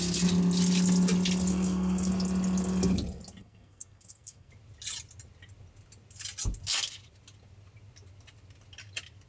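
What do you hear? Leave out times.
Kitchen handling sounds: a cardboard box being opened and paper rustling, with light clicks and knocks on a wooden counter.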